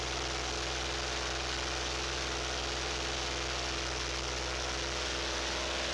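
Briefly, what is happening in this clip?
Verner JCV-360 paramotor engine, a fuel-injected single-cylinder four-stroke, running at a steady speed with its propeller spinning, very loud.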